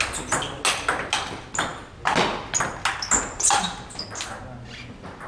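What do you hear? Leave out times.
Table tennis ball clicking back and forth off the bats and table in a rally.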